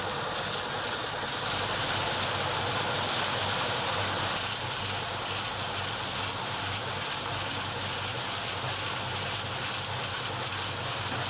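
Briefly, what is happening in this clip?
An engine or motor-driven machine running steadily with a low hum.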